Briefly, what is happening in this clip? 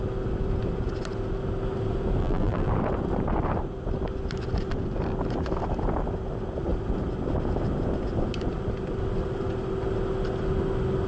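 Electric boat drive running steadily, a constant hum over low rumbling noise of the hull moving through the water.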